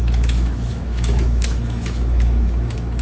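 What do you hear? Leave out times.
Plastic water bottles being handled and their screw caps twisted open: irregular clicks and crackles of thin plastic.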